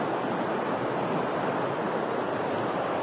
James Bay ambience - lake - distance of 50m from the shore
Inside a pine boreal forest - Quebec, Canada.
lake, exterior, canada, outside, background, pine, forest, outdoor